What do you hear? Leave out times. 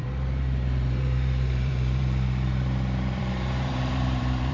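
John Deere 26G mini excavator's diesel engine running steadily under a steady hydraulic whine as the boom and bucket are worked.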